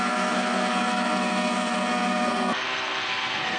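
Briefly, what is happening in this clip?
Kolb Firestar 2 ultralight powered by a Yamaha Phazer 80 hp four-stroke twin, throttled up for takeoff.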